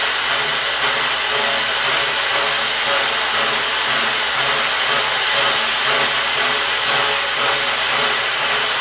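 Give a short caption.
BR Standard Class 4MT 4-6-0 steam locomotive working slowly towards the listener: a steady hiss of steam with a fast, regular pulse of exhaust beats running beneath it.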